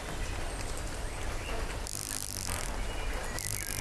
Sasino, summerhouse at Malinowa Road - wing
an insect beating its wing on a wooden plank. light rain and drops falling from roof and trees after a downpour. (roland r-07)